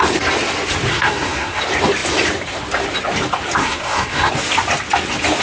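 Young pigs moving about a pen, faintly snuffling and giving a few short grunts, with scattered light clicks, two sharper ones in the first second or so.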